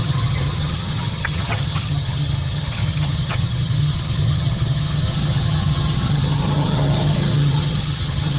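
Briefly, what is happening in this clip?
Outdoor forest ambience: a steady high-pitched insect drone over a low rumble.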